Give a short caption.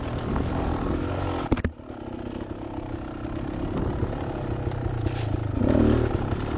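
Beta Xtrainer two-stroke dirt bike engine running under changing throttle on the trail, with repeated short rises in revs.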